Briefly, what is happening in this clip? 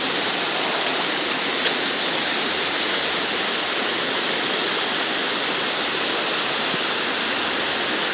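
Steady rush and splash of moving water.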